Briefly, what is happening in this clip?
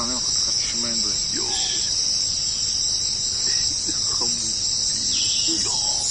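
A dense, steady high-pitched insect chorus, like crickets chirping.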